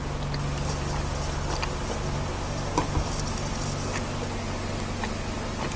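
Close-miked chewing and mouth sounds of someone eating a soft strawberry-milk doughnut: faint, irregular moist clicks and smacks, with a low steady hum underneath.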